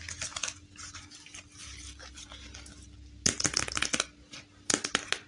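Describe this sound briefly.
Hard plastic dollhouse kit parts and printed card panels handled on a table: several short bursts of clattering and rustling.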